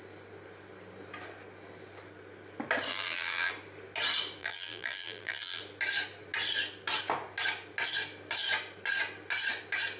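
Hand scraping chopped dill across a wooden cutting board into a plastic bowl: one longer scrape a little after two and a half seconds in, then quick rasping strokes, about two a second, until the end.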